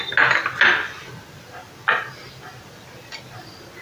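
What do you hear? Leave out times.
A metal spoon clinking against a small glass bowl.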